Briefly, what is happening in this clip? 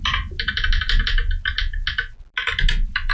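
Typing on a computer keyboard: runs of rapid keystrokes with short pauses between them, as code is entered line by line.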